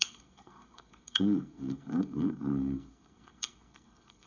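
A man eating with his mouth full, humming a few wordless "mmm" sounds of enjoyment in the middle, between sharp mouth clicks and chewing.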